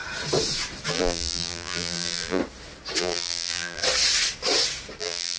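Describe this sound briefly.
Straw hand broom sweeping a laminate floor: short brushing swishes repeated in an uneven rhythm.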